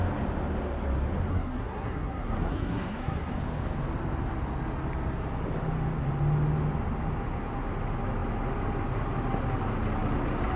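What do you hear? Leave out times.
Street traffic: cars, vans and buses passing on a city road.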